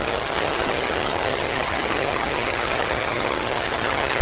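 Shallow river water rushing over a rocky cascade: a steady, even rush.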